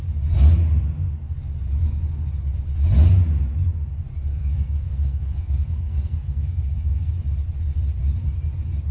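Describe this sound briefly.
1979 Lincoln Continental's 460 V8 being started.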